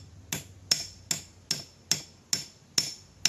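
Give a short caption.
Small hammer tapping an axe to drive the head down onto its hand-carved hickory handle.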